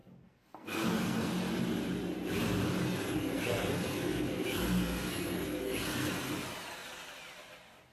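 Electric drill running under load for about six seconds, its bit drilling out a steel rivet in a pocket-door frame, then winding down.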